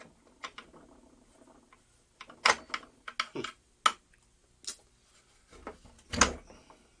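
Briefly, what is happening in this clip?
Irregular clicks and knocks of a screwdriver and small metal parts against the plastic housing of a McCulloch Mini Mac 30 chainsaw being taken apart, with a few sharper knocks among quieter taps.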